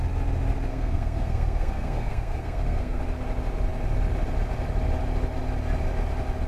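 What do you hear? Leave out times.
BMW R1200RT's boxer-twin engine running at steady revs under a continuous low rumble of wind and road noise.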